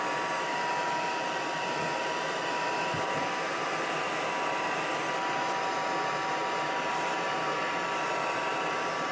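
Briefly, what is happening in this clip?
Handheld electric heat gun running steadily, a whine over the rush of hot air, as it shrinks heat-shrink tubing over a soldered wire splice.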